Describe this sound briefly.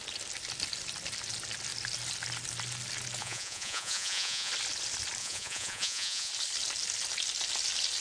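Battered chicken breast shallow-frying in hot oil in a pan: a steady, crackling sizzle.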